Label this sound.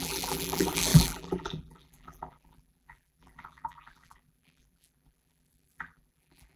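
faucet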